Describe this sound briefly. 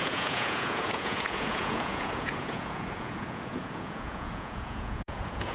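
Steady rushing wind noise on the microphone outdoors. No motor sound stands out: the electric go kart is near-silent.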